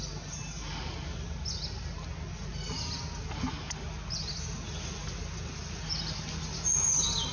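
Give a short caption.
Birds chirping, short high calls repeated many times throughout, over a steady low background noise.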